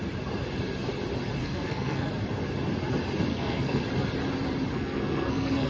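Frecciarossa high-speed electric train running past a station platform: a steady rush and rumble from the passing carriages that grows slightly louder. A steady humming tone comes in near the end.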